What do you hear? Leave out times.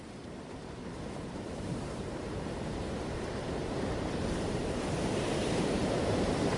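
Ocean surf: a steady wash of waves fading in from silence and growing louder throughout.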